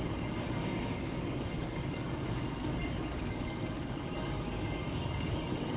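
Steady driving noise of a car on the road: a constant rumble of tyres and engine with no sudden changes.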